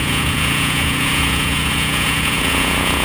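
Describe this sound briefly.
V-twin cruiser motorcycle engine running at road speed, with wind noise on the microphone.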